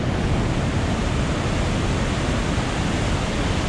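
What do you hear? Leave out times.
A large waterfall heard close by: a loud, steady rush of falling water.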